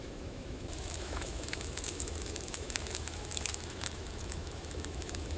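Campfire embers crackling with many small irregular pops, starting about half a second in.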